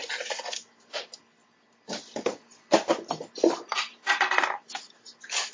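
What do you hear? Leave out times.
Plastic packaging rustling and crinkling as bike rack parts are unwrapped, with irregular clicks and knocks of metal and plastic parts being handled and set down on a concrete floor.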